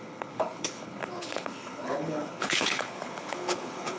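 Handling noise on a phone's microphone: a string of sharp clicks and knocks, with a louder rubbing scrape about three seconds in. Faint voices talk in the background.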